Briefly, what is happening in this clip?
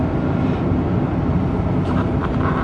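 Steady engine and tyre noise heard inside a moving car's cabin, with a faint steady whine and a few light clicks.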